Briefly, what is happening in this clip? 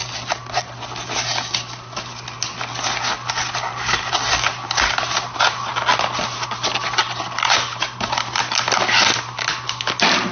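A mini-figure blind box being opened by hand: the packaging rustles, crinkles and tears, with many small clicks.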